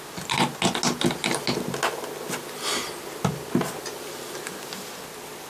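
A quick run of about ten small, sharp clicks and taps, then a soft rustle and two duller knocks: small tools and materials being handled at a fly-tying bench while the head is varnished and the hook eye cleaned.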